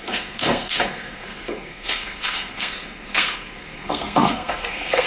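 Kitchen clatter: two sharp knocks about a third of a second apart near the start, then scattered faint taps and a short burst of clinking a little past the middle.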